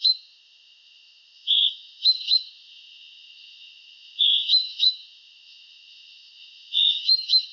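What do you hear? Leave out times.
Birdsong.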